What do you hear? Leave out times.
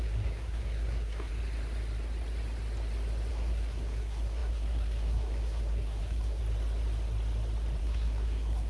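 Motorboat under way: a steady low rumble of motor and wind.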